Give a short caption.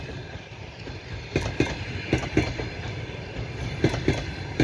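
Passenger coaches rolling past, their wheels clicking repeatedly over rail joints over a steady rumble.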